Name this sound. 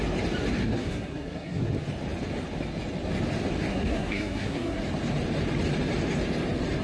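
freight train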